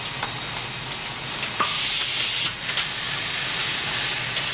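Stereotype plate-casting machine running with a steady hiss and several sharp clicks. A louder burst of hiss comes about two seconds in and lasts under a second.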